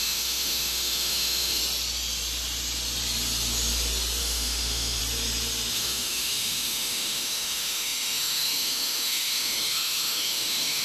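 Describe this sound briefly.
Handheld angle grinder cutting into a rusty steel cylinder.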